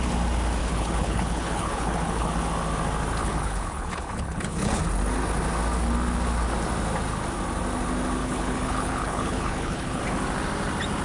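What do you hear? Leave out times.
Fournier RF 5 motorglider's flat-four engine running, heard from inside the cockpit while the aircraft taxis on the ground. Its speed rises and eases off a few times.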